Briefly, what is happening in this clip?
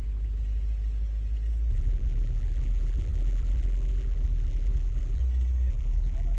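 Old pickup truck's engine heard from inside the cab as it creeps along in slow traffic.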